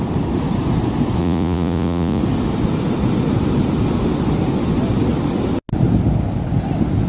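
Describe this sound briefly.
Surf washing onto a sandy beach, heard as a steady rushing noise mixed with wind buffeting the phone's microphone.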